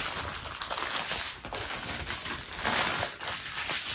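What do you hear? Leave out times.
Small plastic bags of diamond-painting drills crinkling and rustling as they are handled and sorted through, in irregular bursts of crackle.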